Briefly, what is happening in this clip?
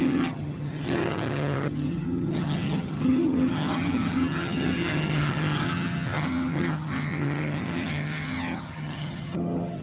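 Four-stroke motocross bikes ridden hard around a dirt track. The engines rev up and drop back over and over as the riders accelerate, shift and roll off, so the pitch keeps rising and falling, with short dips in loudness.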